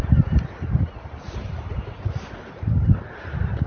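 Wind buffeting a phone's microphone as it is moved in the hand, giving an uneven low rumble with scattered thumps over a faint hiss.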